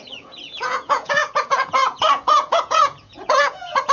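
A chicken cackling: a fast run of loud, pitched clucks, about four a second, starting about a second in and running on with a brief break near the end, over faint high peeping at the start.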